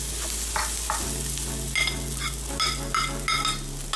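Peppers and onions sizzling in a nonstick frying pan. From about two seconds in, about six sharp, ringing clinks sound as food is scraped off a ceramic plate into the pan.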